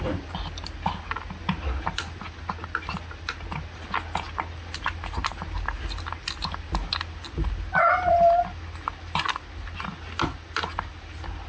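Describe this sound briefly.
A calico cat eating from a plastic bowl: faint, irregular chewing and smacking clicks.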